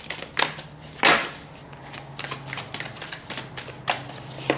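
A deck of large tarot-style cards being shuffled by hand, overhand: a run of soft card slaps and flicks, with a sharper snap about a second in.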